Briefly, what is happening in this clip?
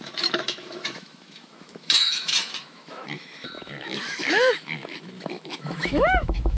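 Pigs grunting and squealing around a bucket of water.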